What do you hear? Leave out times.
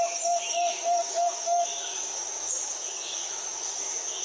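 Nature ambience of birds and insects.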